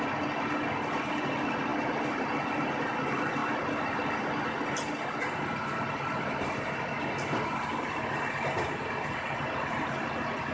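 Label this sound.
tractor and baler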